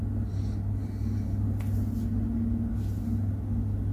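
Steady low hum in the background, with a single faint click a little under two seconds in.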